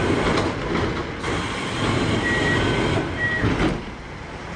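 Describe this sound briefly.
Interior sound of a Kintetsu 1021 series train with a Hitachi GTO VVVF inverter.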